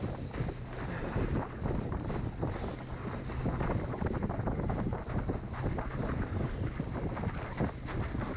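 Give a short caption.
Loud, steady wind buffeting the microphone of a water skier's action camera, mixed with rushing water and spray from skiing at speed through a boat's wake.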